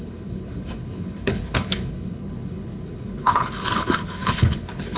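Pokémon trading cards being handled: a few light taps about one and a half seconds in, then cards sliding and scraping against each other and the card box for about a second, with a soft thump.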